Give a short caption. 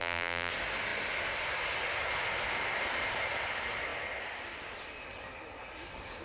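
Jet engines of airliners taxiing past: a broad rush with a steady high turbofan whine.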